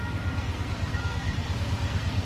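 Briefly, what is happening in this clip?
Diesel freight locomotive engines working as the train slowly accelerates toward the listener.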